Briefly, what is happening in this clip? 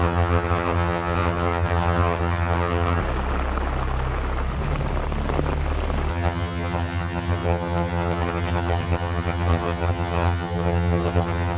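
Steady rain falling on wet ground, a continuous even hiss of drops.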